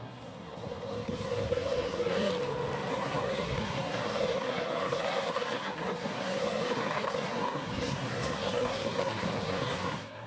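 Race trucks' diesel engines running hard as a pack of racing trucks goes by. The engine note wavers up and down and swells about one and a half seconds in. The sound drops away suddenly near the end.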